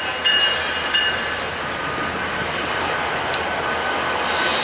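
A BNSF diesel switcher locomotive and its freight cars rolling slowly: a steady rumble with thin, high wheel squeal. Two short clanks come about half a second and a second in.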